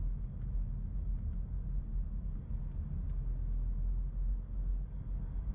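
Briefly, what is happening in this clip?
Car driving at a steady speed: an even low road rumble with faint, scattered ticks throughout.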